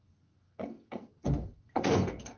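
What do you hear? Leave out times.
Irregular metallic knocks, clicks and rattles from the sheet-metal housing of an 8-foot fluorescent light fixture as a stuck nut on the ballast is worked at overhead.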